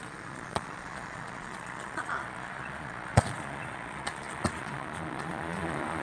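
Several short, sharp knocks, the loudest a little past halfway, over a steady hum of city traffic that grows louder near the end.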